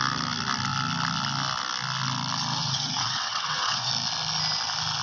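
Small motor and gears of a wired homemade toy tractor whirring steadily as it pushes loose soil with its front blade, the hum wavering in pitch as the load changes.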